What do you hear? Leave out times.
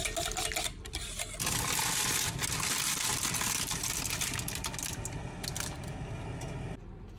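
Wire whisk beating a runny egg-and-yogurt pie filling in a glass bowl: rapid clicking and scraping of the wires against the glass with a wet slosh, in a few bouts with single taps between them.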